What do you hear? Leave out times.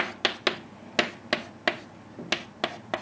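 Chalk clicking against a chalkboard while writing.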